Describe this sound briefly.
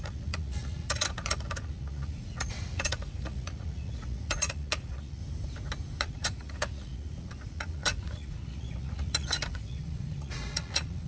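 Steel spanners clicking and clinking on nuts and bolts, and against each other, as the bolts of a PVC pipe flange are tightened.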